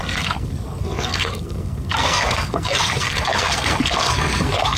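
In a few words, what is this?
water splashing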